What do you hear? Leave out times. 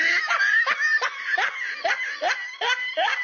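People laughing hard in a string of short, rising bursts.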